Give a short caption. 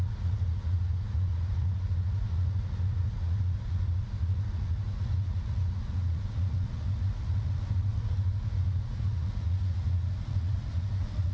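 A CSX freight train's diesel locomotives working under power as they pull the train up to speed from a standstill: a steady, deep engine drone.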